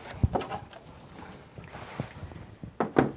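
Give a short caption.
A cardboard shipping box being opened and handled: short knocks and scrapes of the cardboard flaps and packing.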